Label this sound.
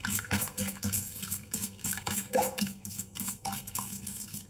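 fork whisking eggs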